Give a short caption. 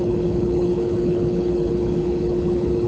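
Sandblasting cabinet running while the nozzle blasts abrasive grit onto a masked glass: a steady, unchanging hum with a hiss beneath.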